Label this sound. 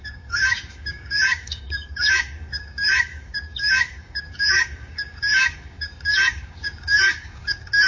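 bird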